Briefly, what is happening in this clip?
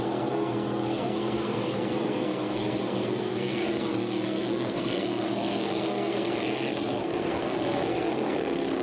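High-powered racing ski boats' engines running flat out, a steady loud drone whose pitch drifts as the boats pass, with a hiss over it.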